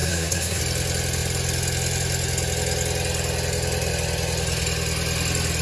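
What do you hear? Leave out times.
2015 Hyundai Elantra's four-cylinder engine idling steadily with a freshly replaced catalytic converter, making a weird noise.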